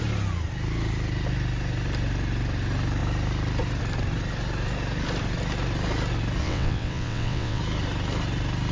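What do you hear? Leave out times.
Motorcycle engine running at a steady riding pace over a loose gravel track.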